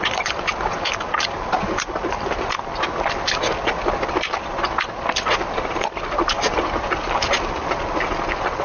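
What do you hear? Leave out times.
A person eating.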